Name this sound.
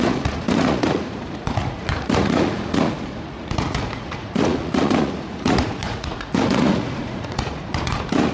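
fireworks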